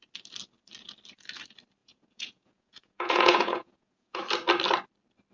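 A handful of small coloured pieces handled in cupped hands on paper: a few light clicks and taps, then two louder rattles about three and four and a half seconds in as they are shaken together.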